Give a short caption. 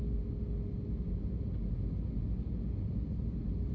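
Airbus A320 cabin noise in flight: the steady low roar of the engines and airflow, heard from a window seat beside the wing.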